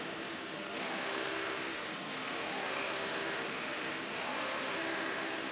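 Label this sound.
hair clippers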